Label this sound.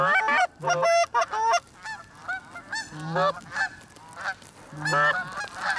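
goose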